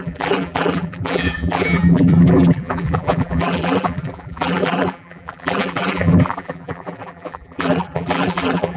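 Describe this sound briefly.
Rapid pistol fire from a red-dot-sighted Carry Optics competition handgun: dozens of shots in quick strings, with brief pauses between positions.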